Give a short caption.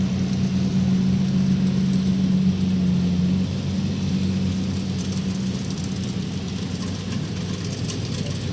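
Kubota DC-105X combine harvester's diesel engine running steadily as the machine harvests rice.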